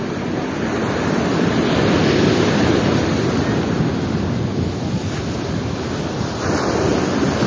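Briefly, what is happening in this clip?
Ocean surf breaking and washing up a sandy beach.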